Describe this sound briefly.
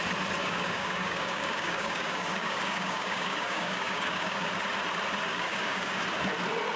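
5-inch gauge live steam locomotive and riding trolley running steadily along the track at speed: a loud, continuous running noise with no break.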